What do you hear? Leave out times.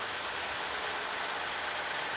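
Kubota L3301 tractor's three-cylinder diesel engine running steadily while the attached BH77 backhoe is worked.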